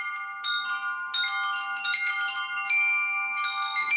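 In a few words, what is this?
chimes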